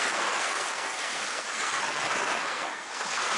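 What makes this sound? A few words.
ocean waves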